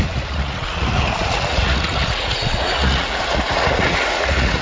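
Wind buffeting the microphone in uneven gusts, over waves washing against the jetty rocks.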